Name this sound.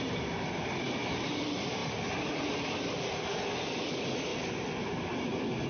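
passenger train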